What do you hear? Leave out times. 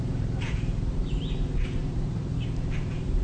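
Short chirps and sharp clicks scattered irregularly, a few of the chirps sliding quickly in pitch, from birds calling in the woods, over a steady low hum.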